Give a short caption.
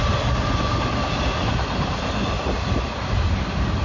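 Freight train of auto rack cars rolling past, with a steady rumble and wheel noise on the rails.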